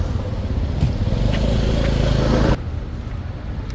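Street traffic: a steady low engine rumble with road hiss from passing vehicles, which drops away suddenly about three-quarters of the way through, leaving a quieter rumble.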